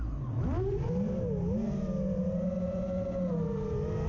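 FPV quadcopter's brushless motors and propellers whining with the throttle. The pitch dips sharply about half a second in, then climbs and holds with small wavers. Underneath is a low rumble of wind buffeting the onboard microphone.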